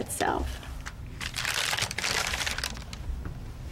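Crinkling and tearing of packaging, a rustling burst lasting about a second and a half in the middle, typical of a sterile dressing or glove wrapper being handled and opened.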